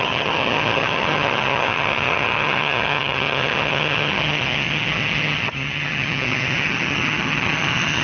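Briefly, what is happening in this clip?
Heavy vehicles (buses and a truck) passing on a wet road: a steady loud hiss of tyres on water over the low hum of their diesel engines.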